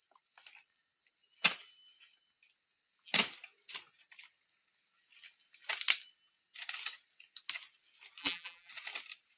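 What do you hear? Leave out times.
Oil palm being harvested with a dodos, a chisel on a long pole.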